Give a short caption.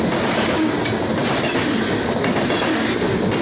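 Loaded coal hopper cars of a long freight train rolling past, their steel wheels running steadily over the rails, with wind buffeting the microphone.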